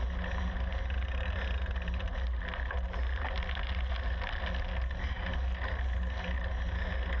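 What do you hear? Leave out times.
Steady wind rumble buffeting the microphone of a vehicle-mounted camera riding along a road.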